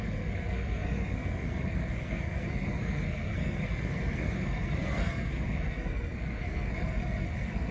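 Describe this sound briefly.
Inside the cab of a 1999 Jeep Cherokee XJ cruising at about 40 mph: the 4.0-litre straight-six running steadily at around 2,000 rpm, with road noise.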